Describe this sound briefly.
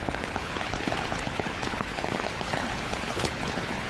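Steady rain falling, with many separate drops ticking sharply on a nearby surface.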